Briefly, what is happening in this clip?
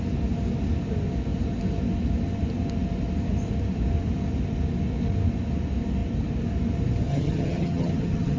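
Passenger train running at speed, heard inside the carriage.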